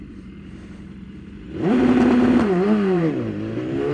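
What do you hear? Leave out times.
BMW S1000RR inline-four superbike engine idling.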